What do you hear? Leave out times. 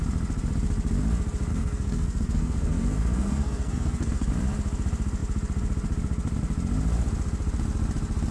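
Trials motorcycle engine idling steadily.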